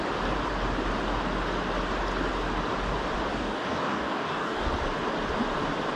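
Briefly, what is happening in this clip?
River water rushing steadily, an even noise with no breaks.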